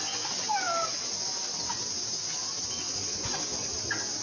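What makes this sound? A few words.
monkey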